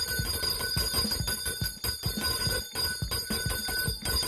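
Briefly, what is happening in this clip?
A bell ringing continuously, its clapper striking rapidly and evenly over and over.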